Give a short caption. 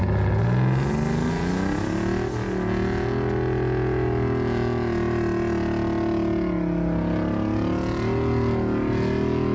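Heavy diesel truck engine revving up hard under load and holding high revs, with a couple of brief dips.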